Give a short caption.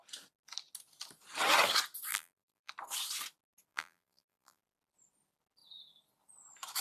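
Loose paper sheets and a card cover being handled.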